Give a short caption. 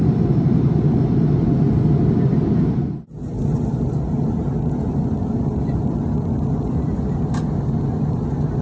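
Steady low rumble of an Airbus A330-300 cabin in flight, the drone of the engines and rushing air.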